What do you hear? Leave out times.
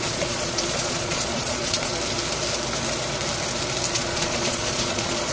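Leftover soy-sauce rice sizzling steadily as it stir-fries in a hot wok.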